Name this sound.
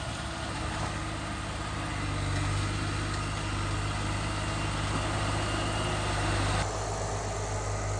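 skid steer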